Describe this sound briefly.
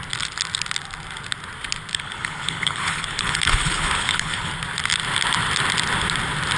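Skis sliding and turning over packed snow.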